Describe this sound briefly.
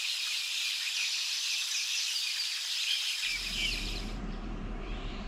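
Birds chirping densely over a steady hiss.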